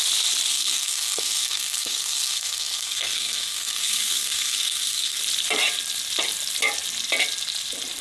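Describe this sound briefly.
Chestnuts frying in oil in a shallow black metal pan over a wood fire, sizzling steadily while a metal slotted spatula scrapes and clinks against the pan.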